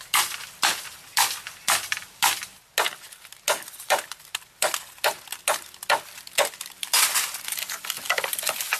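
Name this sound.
machete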